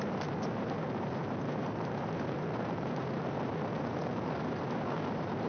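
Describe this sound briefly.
Steady in-flight cabin noise of a Boeing 777 airliner: the hiss of jet engines and airflow heard inside the cabin at a window seat.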